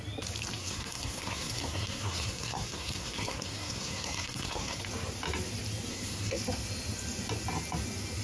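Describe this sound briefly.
Food frying and sizzling in a hot pan.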